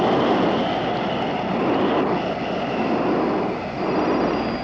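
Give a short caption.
Industrial soundtrack.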